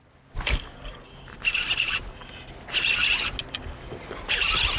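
A fishing reel cranked in short bursts while an angler fights a hooked bass, giving a hissing whir three times about a second and a half apart, after a single thump about half a second in.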